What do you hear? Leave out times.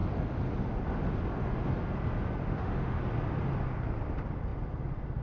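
Yamaha R15 V3 motorcycle ridden at about 90 km/h: wind rushing over the microphone with the single-cylinder engine running underneath.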